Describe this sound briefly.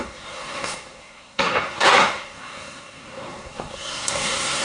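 Plastic under-dash trim panel being handled.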